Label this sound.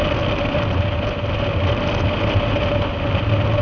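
motorcycle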